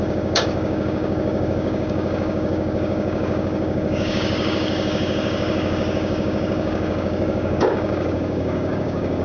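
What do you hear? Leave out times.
Train cab at a standstill.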